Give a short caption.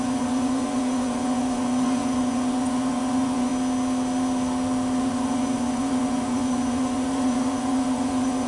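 Steady electrical hum: one low tone with fainter higher overtones, unchanging throughout.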